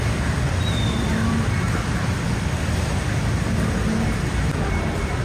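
Steady city street noise: a low traffic rumble under a constant hiss, with a few brief faint tones.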